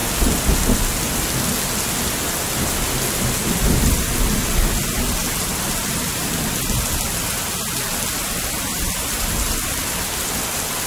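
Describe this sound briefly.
Steady rain with low rolls of thunder that swell several times.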